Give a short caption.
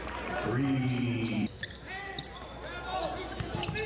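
Live gym sound of a basketball game: a ball being dribbled on the hardwood, shoes squeaking on the court, and voices of players and spectators.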